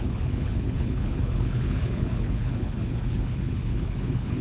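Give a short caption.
Motorcycle engines: a close, steady low idle rumble while other motorcycles ride past.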